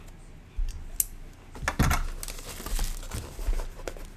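Clear plastic shrink wrap being torn and crinkled off a box of trading cards, in irregular rustling tears with a few handling knocks against the box.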